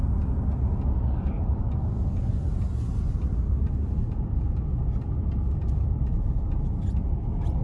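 Steady road noise of a car at highway speed, heard from inside the cabin: an even low rumble of tyres and engine.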